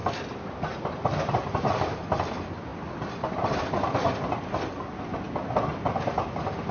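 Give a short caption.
Red San Diego Trolley light rail trains passing through a track junction, their wheels knocking rhythmically over the rail joints and crossing frogs.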